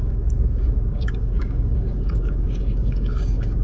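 Two people chewing and biting into sub sandwiches, with scattered soft crackles, over a steady low rumble inside a car cabin.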